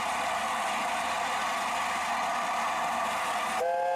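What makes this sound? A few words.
steam locomotive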